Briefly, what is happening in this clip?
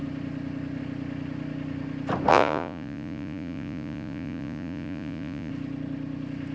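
An engine idling steadily, with four loud clattering bangs of corrugated metal roofing sheets being pulled up and moved.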